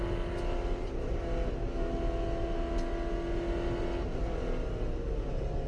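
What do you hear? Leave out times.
Porsche 944 race car's four-cylinder engine running hard under load, heard from inside the cabin.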